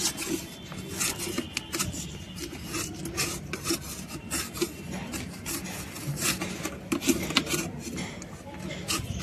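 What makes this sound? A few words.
stone scraping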